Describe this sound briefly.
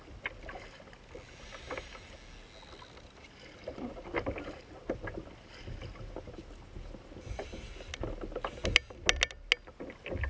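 Water sloshing and splashing against a fishing kayak's hull, with wind buffeting the microphone.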